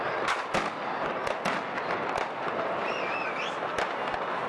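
Fireworks going off: a dense crackling hiss of rockets and fountains, with many sharp bangs at uneven intervals and a short wavering whistle about two and a half seconds in.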